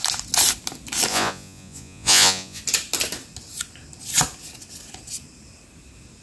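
Pokémon card booster pack opened by hand: the foil wrapper crinkles and tears, then the cards are slid out and handled. It comes as a run of short rustles and card snaps over about five seconds, the loudest about two and four seconds in.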